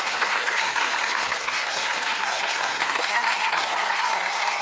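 Studio audience applauding: dense, steady clapping from many people.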